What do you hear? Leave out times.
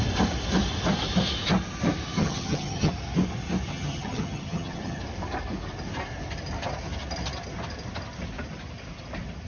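Double-headed BR Standard Class 5 4-6-0 steam locomotives working slowly past.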